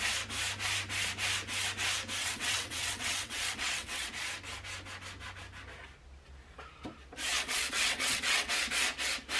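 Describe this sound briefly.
A wooden radio cabinet is being hand-sanded with a sanding block: rapid, even back-and-forth strokes in long runs, with a few short pauses.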